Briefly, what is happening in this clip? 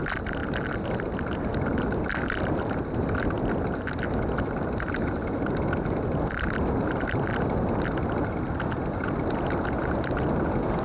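Wind and road rumble on a moving camera's microphone along a concrete road, with scattered sharp clicks and knocks from the mount jolting over bumps.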